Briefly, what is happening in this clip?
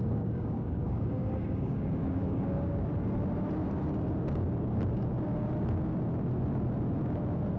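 Dodge Charger patrol car driving fast, heard from inside the cabin: steady engine and road noise, with the engine's pitch slowly rising and falling as the car speeds up and slows, and a few scattered clicks.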